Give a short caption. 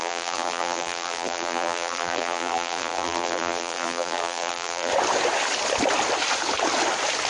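Muddy rainwater runoff flowing fast down a flooded path: a steady rush of water with many small splashes and gurgles.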